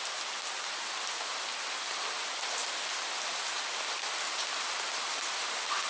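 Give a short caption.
Steady rain falling: an even hiss with scattered sharper ticks of individual drops striking a surface.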